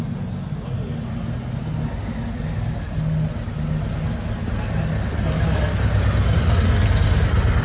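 Harley-Davidson V-twin motorcycle engine running at low speed with a steady, pulsing exhaust note, getting louder in the second half as the bike comes close.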